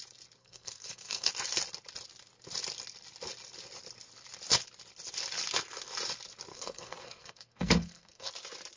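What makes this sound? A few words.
card pack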